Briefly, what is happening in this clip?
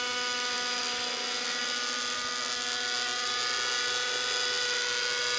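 Align T-Rex 600 radio-controlled nitro helicopter in forward flight, its OS 55 glow engine and rotors running at a steady, high-pitched whine. The pitch wavers and the loudness swells slightly a few times as it flies around.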